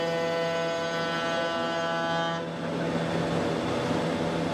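5-axis CNC router running: a steady whine with many overtones that gives way, about two and a half seconds in, to a rougher, noisy whir over a low steady hum.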